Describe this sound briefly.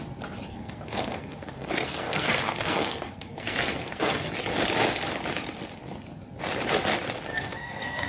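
Woven plastic cement sack crinkling and rustling in a series of short bursts as it is shaken and tipped, with the dry mix spilling out onto a heap.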